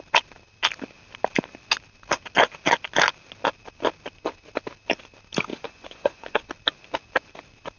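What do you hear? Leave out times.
Close-up eating sounds of chicken curry and rice being eaten by hand: wet chewing, lip smacks and mouth clicks in irregular quick runs.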